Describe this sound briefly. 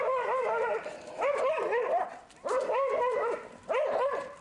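A reactive dog barking and yelping in quick volleys, about five bursts of several short high barks each, the outburst of a dog reacting on the street.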